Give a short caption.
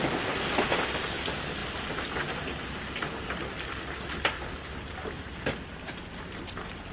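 Heavy diesel construction machinery running, with a continuous rumble and clatter of rock and stone.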